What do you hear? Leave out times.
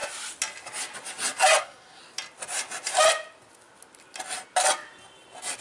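Kitchen knife cutting boiled goat tripe and intestine on a metal plate.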